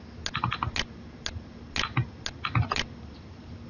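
Computer mouse and keyboard clicking close to the microphone: about a dozen sharp clicks over three seconds, some in quick pairs like double-clicks.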